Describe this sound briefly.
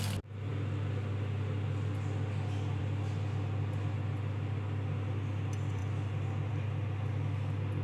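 Chicken wings frying in oil, a steady sizzle over a constant low hum.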